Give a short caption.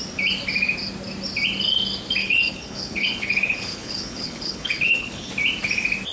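Outdoor nature ambience: insects trilling steadily.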